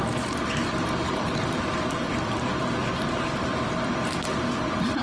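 A black cat chewing and tearing at a red leaf lettuce leaf: soft, faint crunching and tearing over a steady background hum, with a brief low sound just before the end.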